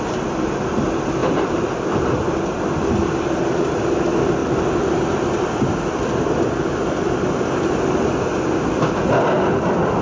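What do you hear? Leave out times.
R62A subway train running at speed through a tunnel: a steady rumble of wheels on the rails, echoing off the tunnel walls.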